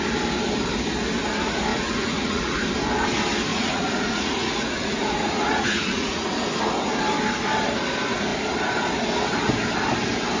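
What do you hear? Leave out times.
Craftsman 2.5-gallon shop vac running steadily with a constant motor whine. Its suction noise shifts as the nozzle is moved around inside a 3D printer.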